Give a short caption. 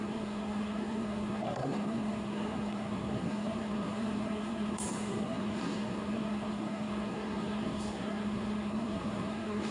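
A steady low hum runs throughout.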